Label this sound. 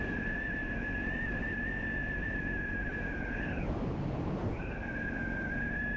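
motorcycle engine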